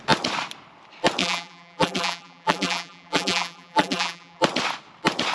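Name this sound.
pistol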